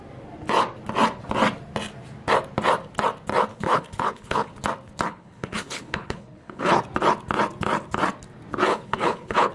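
Chef's knife chopping tomatoes on a wooden cutting board: repeated cuts through the flesh ending on the board, about three strokes a second, with a short pause about five seconds in.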